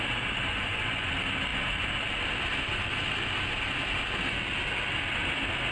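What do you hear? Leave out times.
Automatic-feed laser fabric-cutting machine running, with two cutting heads working. It makes a loud, steady machine noise that stays unchanged throughout, with a hiss-like band in the upper middle.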